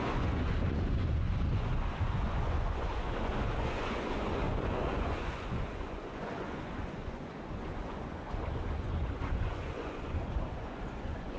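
Sea waves washing and breaking against the rocks of a jetty, with wind buffeting the microphone.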